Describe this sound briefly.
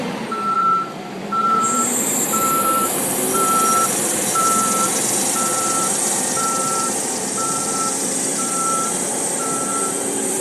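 Terminal yard tractor backing up.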